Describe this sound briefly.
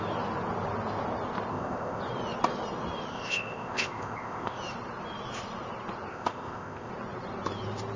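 Birds chirping outdoors, many short falling calls, over a steady background hum, with a few sharp knocks scattered through.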